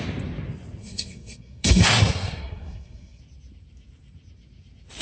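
Aerial firework shells bursting: two loud booms, one about two seconds in and another near the end, each trailing off in a long rumbling echo, with the tail of an earlier burst fading at the start.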